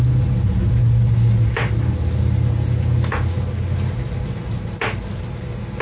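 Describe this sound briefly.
Kitchen knife chopping a small eggplant on a plastic cutting board: five sharp taps of the blade on the board, spaced unevenly.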